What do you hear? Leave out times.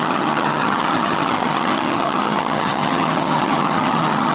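Steady, even background noise like distant road traffic, with no distinct engine note, rotor beat or sudden sound.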